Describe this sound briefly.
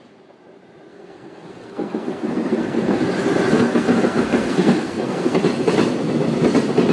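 A pair of DD51 diesel-hydraulic locomotives runs past with their engines working, growing louder as they approach.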